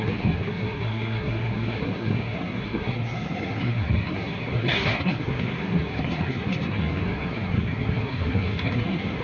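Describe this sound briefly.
Engine and road noise heard from inside the cabin of a moving vehicle.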